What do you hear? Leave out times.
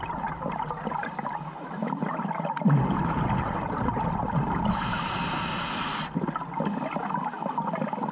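Water gurgling and hissing in a slow repeating cycle.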